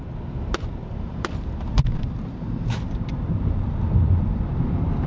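Car cabin noise while driving at road speed: a steady low rumble of road and engine, with several sharp clicks or knocks in the first three and a half seconds.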